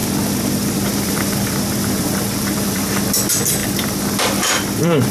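Soy-based braising liquid bubbling at a rolling simmer in a large aluminium pot holding a sturgeon head, under a steady low hum. A few light metal clinks come a little past halfway.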